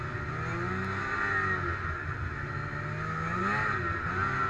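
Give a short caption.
Snowmobile engine running under way.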